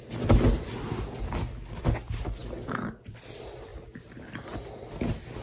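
Pug puppy chewing and gnawing on a hand-held chew toy: irregular clicks and mouthy crunching, loudest about half a second in.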